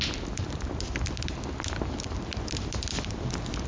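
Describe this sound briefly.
Wood fire burning in a fire stand, crackling with many sharp, irregular pops over a steady low rumble.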